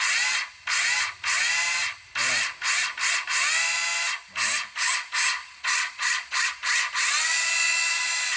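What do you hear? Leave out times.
Makita 18V cordless circular saw, no blade fitted, running with no load.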